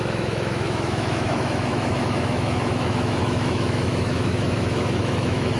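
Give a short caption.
Small rice milling machine driven by a 6.5 hp engine, running steadily under load as it mills paddy into rice and bran.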